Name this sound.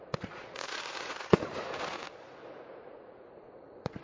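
firework cake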